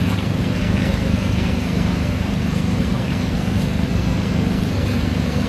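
Steady low rumble of nearby vehicle engines, with a few faint ticks.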